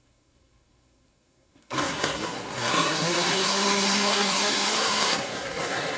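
Countertop blender switched on about one and a half seconds in, its motor climbing up to speed and running loud as it blends fruit, yogurt and juice. The sound drops somewhat a little before the end.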